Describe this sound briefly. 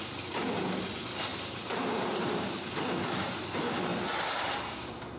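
Metallic clatter and clicking of 20mm cartridges being handled in a feed tray by a loading machine, with a steady mechanical noise underneath.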